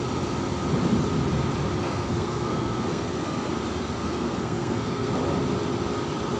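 Steady mechanical drone of a floating crane's diesel machinery running on deck, an even rushing noise with a faint steady hum through it.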